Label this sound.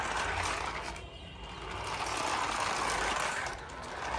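RC car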